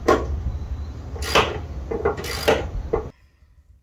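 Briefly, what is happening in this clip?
Hand ratchet wrench clicking in short, uneven runs as it backs hex bolts out of the running-board mounting points under a pickup truck.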